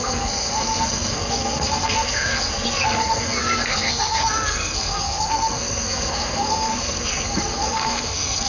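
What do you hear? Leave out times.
Steady high drone of insects.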